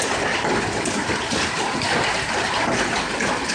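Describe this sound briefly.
Heavy hailstorm with rain: a dense, steady rush of falling water, thick with the sharp ticks and clatter of hailstones striking surfaces.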